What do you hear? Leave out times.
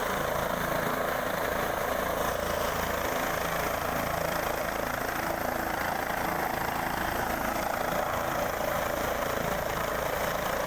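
Light turbine helicopter running on the pad with its rotor turning: a steady, loud blend of turbine whine and rotor noise.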